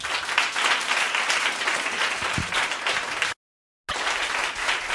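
Audience applauding, a dense stream of many hands clapping. About three and a half seconds in the sound cuts out completely for half a second at an edit, then the applause resumes.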